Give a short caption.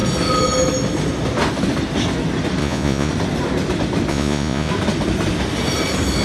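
Freight train hauled by a D19E diesel-electric locomotive passing a level crossing.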